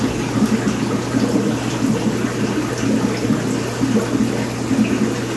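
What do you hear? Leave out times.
Aquarium filtration running: a steady rush of moving water in the tank, with a steady low pump hum underneath.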